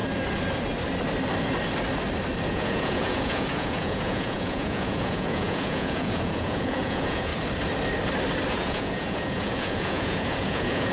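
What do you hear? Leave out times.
A loaded freight train's cars rolling past close by: a steady rumble of steel wheels on rail, with the clickety-clack of wheel sets crossing rail joints.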